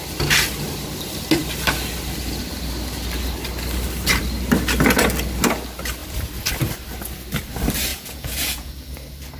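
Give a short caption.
Handling noise from a phone camera, with scattered clicks, knocks and rustles inside a car.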